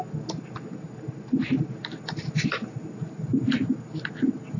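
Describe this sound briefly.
Irregular small clicks and scratches as 22-gauge nichrome coil wire is handled and seated in the posts of a copper Plume Veil rebuildable atomizer.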